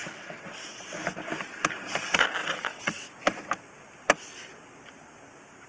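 Sewer inspection camera head knocking and scraping against the pipe as it is pulled back out through the cleanout: a run of sharp knocks, the loudest about four seconds in, over a steady hiss.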